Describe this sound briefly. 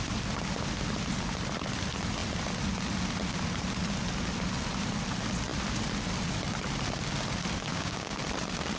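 Steady patter of rain with many small sharp drop hits.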